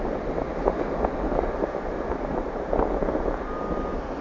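Wind buffeting the microphone, an uneven crackling rush over a steady low rumble.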